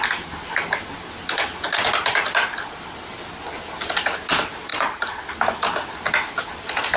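Typing on a computer keyboard: quick clicking keystrokes in short irregular bursts with brief pauses between them.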